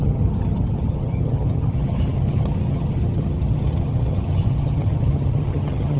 布袋濕地生態園區, 嘉義縣布袋鎮 - Wind and leaves
Wetland area, Bird sounds, Wind, Traffic sound, There are planes in the distance, Wind and leaves
SoundDevice MixPre 6 +RODE NT-SF1 Bin+LR
臺灣省, Taiwan, 9 August 2020, ~17:00